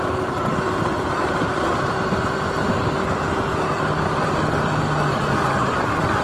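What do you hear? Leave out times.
Sur-Ron X electric dirt bike's motor whining as it rides, its pitch climbing slowly as speed builds, over the steady rushing noise of the tyres rolling across grass.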